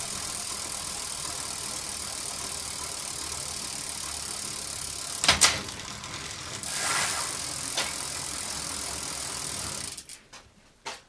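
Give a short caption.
Bicycle drivetrain turning in a repair stand: a steady whirr of chain running over the rear derailleur and cassette, with three sharp clacks spread through it.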